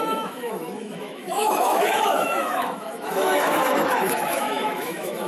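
Indistinct shouting and chatter of players and spectators at a football match, with a louder burst of shouting about one and a half seconds in.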